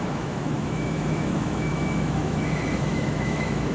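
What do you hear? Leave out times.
Steady road traffic noise at a city intersection: a continuous rumble of passing and idling vehicles.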